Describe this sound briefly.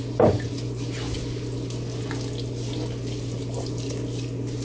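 Thick, cooked hot-process soap being stirred and folded with a silicone spatula in a stainless steel pot as liquid is mixed in: wet squelching and scraping.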